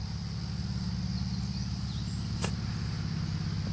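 A golf wedge striking the ball on a short chip shot: one sharp click about two and a half seconds in. Under it, a steady low engine drone and a constant high hum.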